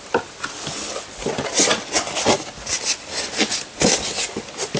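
Styrofoam packing insert and cardboard flaps of an appliance box handled by hand: scattered light rubs and taps, with a couple of sharper knocks near the end.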